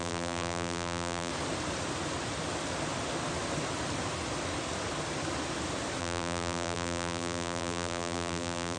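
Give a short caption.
Small two-tiered waterfall on a river, water pouring over two rock ledges into a churning pool: a steady, even rush of falling water that does not change.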